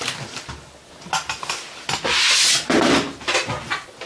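Handling noise from things being knocked and moved about: a string of small knocks and clicks, with a short rustling swish about two and a half seconds in.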